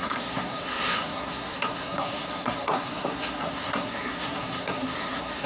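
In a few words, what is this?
hand tool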